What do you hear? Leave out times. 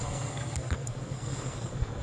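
Steady rush of stream water with wind rumbling on the microphone, broken by a few short louder noises and sharp clicks.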